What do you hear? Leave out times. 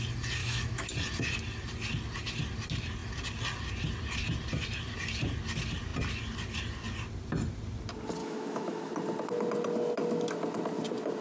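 Silicone spatula stirring a thickening milk pudding in a stainless-steel saucepan: faint, irregular scrapes and light taps of the spatula against the pan.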